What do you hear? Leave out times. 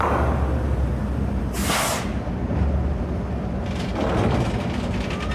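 Plastic toy street sweeper rolling across a tabletop with a steady low rumble, broken by several short hissing bursts.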